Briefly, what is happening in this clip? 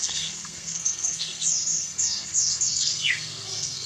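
Sumatran mesia (Leiothrix laurinae) calling: a quick, busy series of short, high, down-slurred chirps and whistles, over a faint low hum.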